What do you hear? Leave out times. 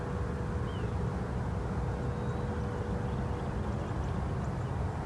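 Open-air ambience: a steady low rumble with a faint steady hum through it, and a few faint, brief bird chirps.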